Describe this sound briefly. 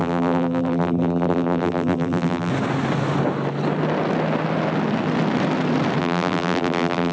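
Personal watercraft engine running as the jet ski speeds across the water.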